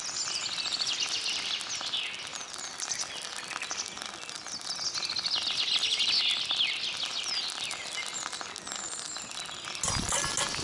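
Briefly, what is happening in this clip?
Songbirds chirping over quiet outdoor background noise.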